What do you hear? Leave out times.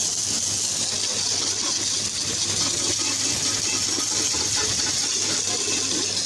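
High-pressure water jet from a pressure-washer lance spraying onto the painted steel body of a tractor trailer, a steady hissing spray that blasts off the old paint.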